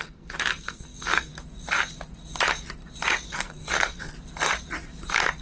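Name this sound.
pepper grinder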